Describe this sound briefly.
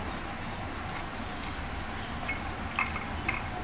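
Insects, crickets by the sound of it, keeping up a steady high-pitched chirring drone, with a few scattered sharp little clicks over it.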